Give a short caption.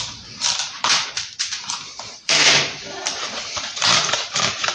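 Hand work on a Subaru lawnmower engine's recoil starter: irregular clicks, knocks and scrapes of a screwdriver against the plastic pulley and starter cover as it is reassembled.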